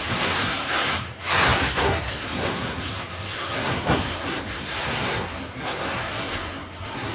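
Rustling of a black sleeveless dress's fabric as it is handled and smoothed on the body, coming in uneven swells.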